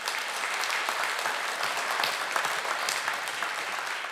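Audience applauding: many people clapping in a steady, dense patter that eases a little near the end.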